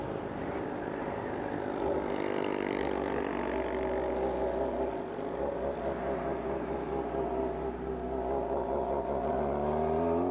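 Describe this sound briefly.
Kawasaki ZX-25R's inline-four engine, bored up to 300cc and breathing through a Toce racing exhaust, heard from on the bike.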